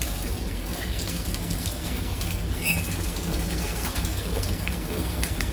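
Many mice scrabbling and scratching against one another and the glass of a crowded trap, a steady patter of small claw ticks, with one short high squeak about two and a half seconds in. A low steady hum runs underneath.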